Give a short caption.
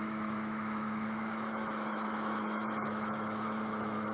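Sea-Doo boat's engine running steadily at cruising speed, with water rushing and spraying along the hull.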